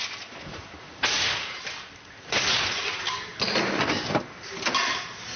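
A series of about five short scraping, clattering handling noises, each starting sharply and dying away, as things are moved about and handled.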